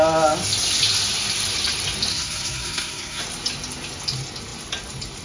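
Water running from a tap into a sink, an even hiss that slowly fades, with a few faint clicks.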